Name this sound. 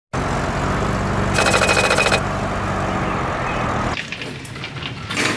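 car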